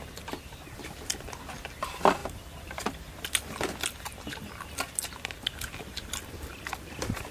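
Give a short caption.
Several people eating chicken breast and rice: chewing and biting.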